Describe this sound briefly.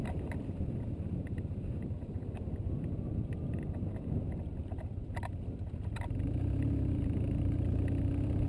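BMW R1100GS boxer-twin engine running under way, with wind rushing over the microphone.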